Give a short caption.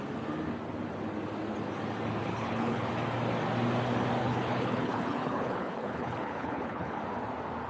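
Road traffic passing close by.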